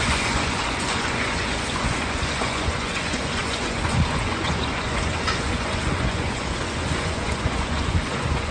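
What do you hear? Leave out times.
Sliced pork belly sizzling and bubbling in a wok of deep hot oil.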